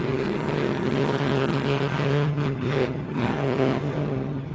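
Earth Shaker monster truck's supercharged V8 running at high revs as the truck powers across the dirt and jumps a mound. It holds a steady note for a couple of seconds, then the revs drop and climb again several times.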